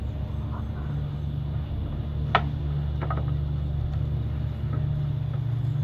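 A steady low hum, with one sharp click about two seconds in and a few faint clicks just after.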